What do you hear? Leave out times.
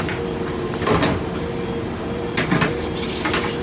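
A few light clicks and clinks, scattered and irregular.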